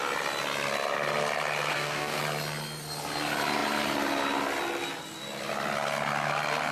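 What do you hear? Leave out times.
Radio-controlled 700-size helicopter (KDS Innova 700) flying aerobatics.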